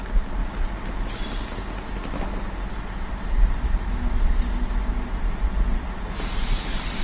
Limburg (Lahn) ZOB Süd, Limburg an der Lahn, Deutschland - Frühzug nach Frankfurt
Einfahrender Zug; Fahrgäste